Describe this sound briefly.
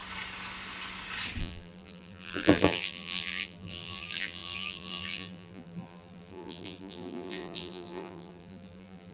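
Kitchen tap running in several bursts into a stainless steel sink as a bowl of dried soybeans is rinsed, with a few knocks of the bowl in between.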